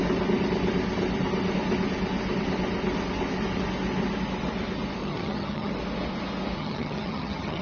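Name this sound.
washing machine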